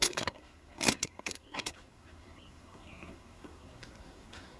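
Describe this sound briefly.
Footsteps on concrete and camera handling: scattered sharp clicks and knocks in two clusters, with a short hiss between them.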